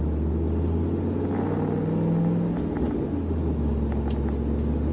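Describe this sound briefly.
Straight-piped exhaust of a 1998 Dodge Dakota, heard from inside the cab. It rumbles low at light throttle.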